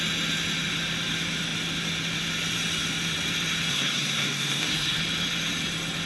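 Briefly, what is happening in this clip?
Vintage combine harvester running steadily at close range: a constant engine-and-machinery drone with a steady low hum and no changes in pitch or load.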